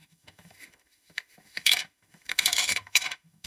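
Plastic building-brick pieces of a toy tank clicking and rattling under the fingers, in scattered sharp clicks with a dense run of them a little past halfway.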